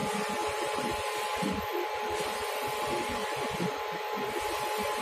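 GoldtechEco 5 ft eco-solvent wide-format printer running as it prints, a steady whir and hiss from the print-head carriage and feed, dipping briefly about every two seconds.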